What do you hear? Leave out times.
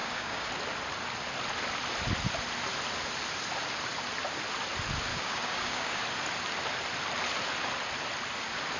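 Small, gentle waves lapping and washing over wet sand at the water's edge: a steady, even wash of water.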